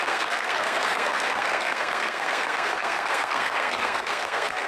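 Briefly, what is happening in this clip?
An audience applauding.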